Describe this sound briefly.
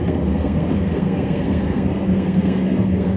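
BKM-60102 tram running along the track: a steady rumble of wheels on rails with a low hum from the running gear.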